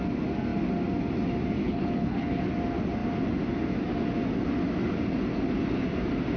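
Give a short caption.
Running noise of a Seoul Subway Line 5 train (new W503 set) heard from inside the car while it travels through a tunnel.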